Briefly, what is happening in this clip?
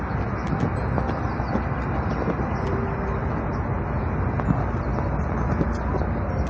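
Steady outdoor street ambience: a haze of traffic and wind noise on a phone microphone.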